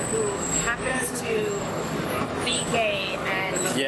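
A woman talking over the steady rumble of traffic at a busy curb, where a bus is running.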